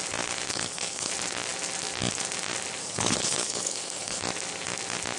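Steady hiss with dense, irregular crackles and pops, like static or surface noise.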